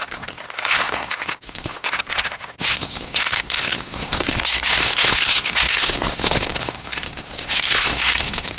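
Irregular crunching and scraping as workers walk on gravelly dirt and handle wooden floor trusses, growing louder about two and a half seconds in.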